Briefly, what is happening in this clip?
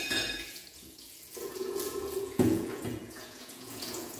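Kitchen tap running water over a plastic cutting board being rinsed in a stainless steel sink, with a few sharp knocks as the board is handled against the sink.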